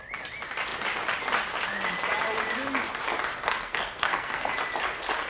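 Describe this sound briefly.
Audience applauding with some cheering, and a whistle as the clapping begins.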